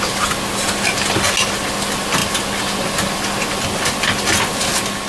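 Scattered light clicks and taps from hands handling the chassis and case of a Nordmende Transita transistor radio. A few sharp ticks come at uneven intervals, the strongest about one and a half seconds in.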